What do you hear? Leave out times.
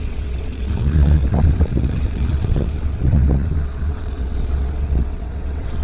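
Steady low outdoor rumble.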